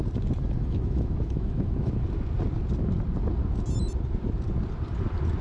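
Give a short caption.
Wind buffeting the microphone of a camera on a moving road bicycle: a steady, loud low rumble.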